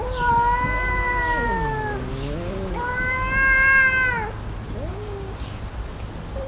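Two domestic cats yowling at each other in a face-off. There is a long drawn-out wail about half a second in, with a lower, wavering yowl from the other cat overlapping it. A louder wail comes around three and a half seconds in, and another begins near the end.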